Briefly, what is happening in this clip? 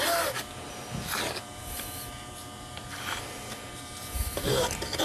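Plastic spreader scraping wet white acrylic paint across a canvas in a few short strokes.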